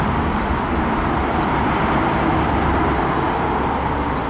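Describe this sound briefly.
Vehicle passing by.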